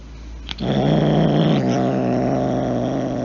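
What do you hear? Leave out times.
A tabby kitten growling low and steadily while holding food in its mouth: a possessive growl guarding its food. There are two long growls with a short hiss between them.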